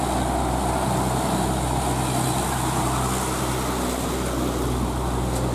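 A Mitsubishi heavy truck's diesel engine running steadily as the loaded truck drives past, with road noise.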